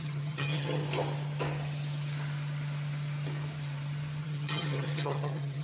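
Fried chicken being scraped out of a pan into gravy in a pressure cooker: a few sharp knocks and scrapes of a metal utensil against the pans about half a second in and again near the end, over a steady low hum.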